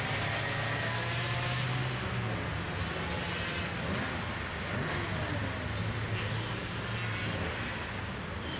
Scratchers Ln, West Kingsdown, Longfield, UK - British Superbikes 2005 ... 125 ...
British Superbikes 2005 ... 125 free practice one ... one point stereo mic to minidisk ...
26 March